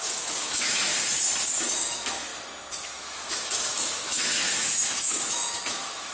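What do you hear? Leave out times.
Automatic connector assembly machine running: a continuous mechanical clatter.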